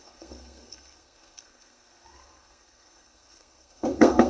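Chicken pieces boiling in water in a metal pot with a faint steady bubbling hiss; about four seconds in, a spoon stirs the pot with a short run of loud knocks and scrapes against the metal.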